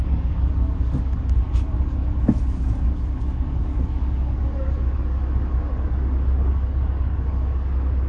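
Steady low engine and road rumble inside a highway coach under way, with a few faint clicks.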